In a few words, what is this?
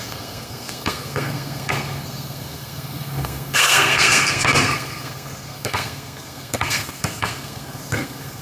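basketball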